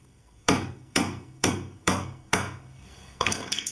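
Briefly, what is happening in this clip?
A hammer tapping on flat pliers that grip a stuck oil filler cap on a motorcycle's clutch cover, knocking it loose in the unscrewing direction.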